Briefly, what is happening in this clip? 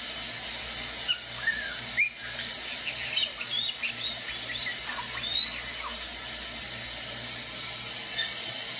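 Black-headed caique giving short, rising whistles and chirps over the steady hiss of a running shower.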